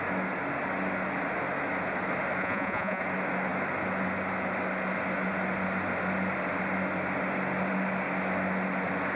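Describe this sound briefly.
Steady diesel engine hum of a Class 165 Network Turbo diesel multiple unit drawing slowly into the platform, with an even rushing noise under the trainshed and no change in loudness.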